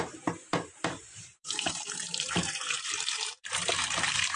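Sliced bamboo shoots tipped from a plate into a plastic tub, with several sharp knocks, then steady running and splashing water as the pieces are washed by hand to take out their bitterness.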